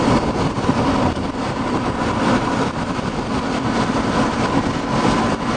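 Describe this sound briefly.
Steady road noise inside a moving car: tyres running on a wet road with the engine's hum.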